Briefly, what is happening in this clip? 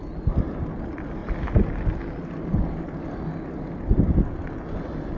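Wind rumbling on the microphone of a handlebar-mounted camera on a fat bike riding over asphalt, mixed with the rolling noise of the tyres. The rumble is uneven and gusty.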